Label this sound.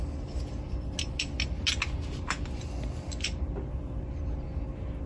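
bobbin case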